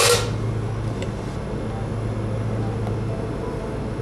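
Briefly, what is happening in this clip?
Steady low hum of kitchen ventilation.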